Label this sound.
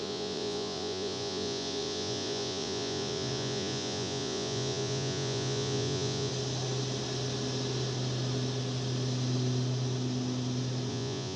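jet engine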